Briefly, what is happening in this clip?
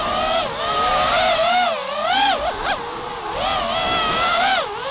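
Electric motors and propellers of a five-inch FPV racing quadcopter (Emax 2205 2300KV brushless motors) whining, the pitch rising and falling again and again as the throttle is worked through the turns.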